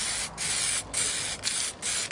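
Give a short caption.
Aerosol can of heat-resistant paint spraying in a quick series of short hissing bursts.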